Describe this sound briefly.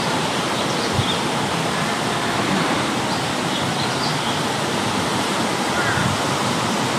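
Steady rushing background noise, with a few faint, brief high chirps scattered through it.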